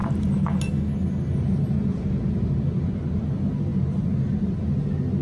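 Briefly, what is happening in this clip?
Metal spoon clinking against a glass bowl while mashing avocado.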